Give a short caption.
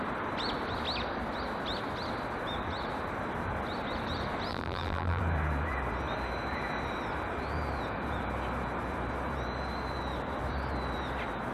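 Birds chirping, faint.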